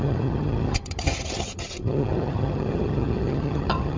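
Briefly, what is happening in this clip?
Flux-core wire-feed welder arc crackling as exhaust pipe is tacked and welded to a muffler.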